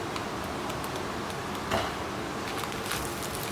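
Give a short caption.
Fried rice stir-fried in a wok: a low steady sizzle.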